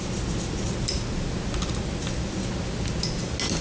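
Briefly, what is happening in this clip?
Scattered small clicks and taps of carbon-fibre drone frame parts, screws and a screwdriver being handled on a silicone work mat.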